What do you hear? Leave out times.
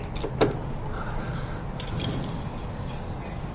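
Metal P-clips clinking and clicking as they are fitted around an armoured cable: a few sharp metallic clicks.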